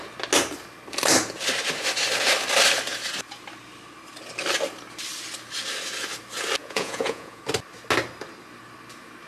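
Handling of a snap-lock plastic food container: several sharp clicks as its lid latches snap shut, a stretch of crinkling as a thin plastic sheet is handled, then a few more clicks near the end.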